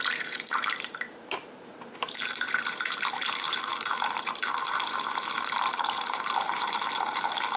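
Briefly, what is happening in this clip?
Birria gravy running out of the bottom release of a gravy separator into a bowl, drawn off from under the fat layer.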